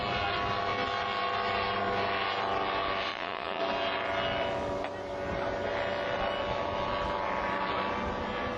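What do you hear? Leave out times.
Radio-controlled scale model of a Dornier Do 335 flying past.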